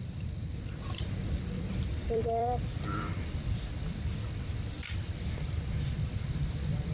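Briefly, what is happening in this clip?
A steady high insect trill over a low rumble.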